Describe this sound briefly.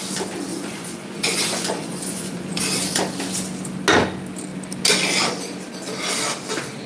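Metal spatula scraping and stirring rice in a steel kadhai, in irregular strokes with sharp clanks against the pan.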